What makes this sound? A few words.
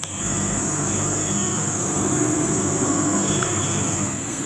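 crow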